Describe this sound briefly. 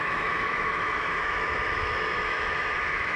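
Motors and drivetrains of 1/14-scale Tamiya RC semi trucks running steadily, a continuous whirring hum.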